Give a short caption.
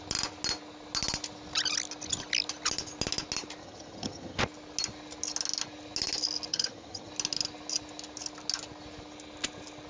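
Irregular metal clicks and clinks of hand tools and bolts being worked on a truck's transmission cross member and mount bracket, with a few short rattling bursts.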